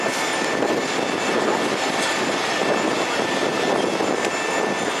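Steady rushing noise of a parked jet airliner on the apron, its engines or auxiliary power unit running, with a faint high whine.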